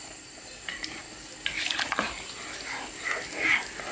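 A spoon stirring a thick, simmering bean and salted-fish sauce in a pan: soft, irregular wet squelches and small clicks that grow louder toward the end.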